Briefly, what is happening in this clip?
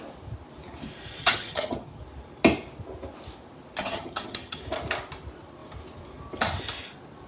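Hands kneading a sticky peanut butter dough in a stainless steel mixing bowl: irregular clicks and knocks against the metal bowl.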